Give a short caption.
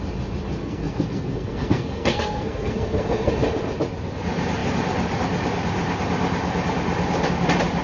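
Running noise of the Shatabdi Express's coach wheels heard at an open door, the wheels clicking over rail joints and points.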